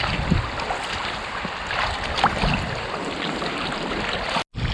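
Paddle strokes splashing and water lapping against a Feathercraft Kahuna folding kayak under way, with wind rumbling on the microphone. The sound drops out briefly near the end.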